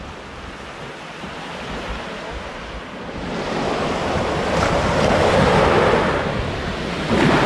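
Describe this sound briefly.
Sea waves breaking on the shore, with wind on the microphone.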